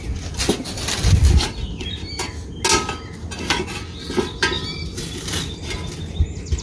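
Plastic recoil starter pulley of a Toro Recycler mower being turned and wound by hand, with scattered light clicks and knocks; one sharper click about two and a half seconds in.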